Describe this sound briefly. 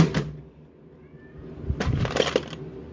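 Metal tools and screwdriver bits clinking and rattling as a hand rummages through a toolbox drawer, mixed with a few short voiced sounds.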